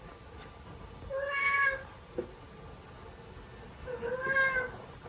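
A cat meowing faintly twice, two short calls about three seconds apart.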